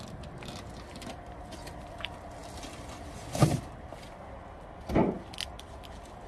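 A plastic- and cardboard-wrapped refrigerator being slid off a truck bed and set down on pavement: dull knocks and scrapes, the loudest about three and a half seconds in, another about a second and a half later and a third near the end.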